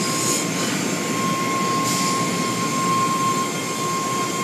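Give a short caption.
Automatic tunnel car wash machinery heard from inside the car: a steady rumble and hiss.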